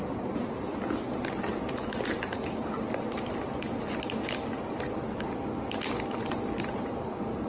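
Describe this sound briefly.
Crunching and chewing of imo kenpi, hard candied sweet-potato sticks, heard as irregular short crisp clicks.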